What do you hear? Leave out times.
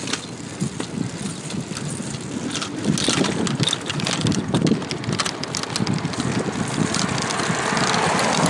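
20-inch BMX bicycle being ridden along a street: a steady rush of tyre and wind noise with scattered clicks and rattles.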